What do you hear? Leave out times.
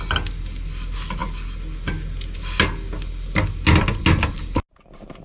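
Cooking at a small gas stove: a metal pan and utensils knock and clink while a spatula works tapioca in a frying pan.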